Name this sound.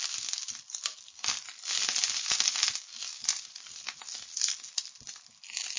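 frying food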